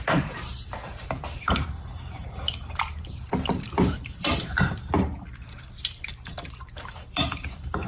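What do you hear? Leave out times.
Marinated chicken pieces stirred and turned in a glass bowl of adobo marinade with a wooden spoon, giving wet sloshing and dripping with scattered knocks.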